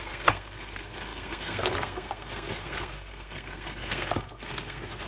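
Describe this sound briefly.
Plastic bag of frozen broccoli crinkling as the florets are tipped into a saucepan of hot water, with irregular clinks and splashes as they drop in.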